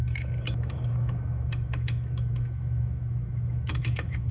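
Light, irregular clicks and taps of small metal parts as bolts are handled and fitted at the engine's fuel rail, over a steady low hum.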